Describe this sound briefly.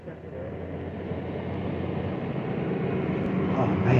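A car approaching, its engine and tyres growing steadily louder.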